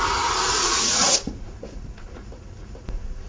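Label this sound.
spray can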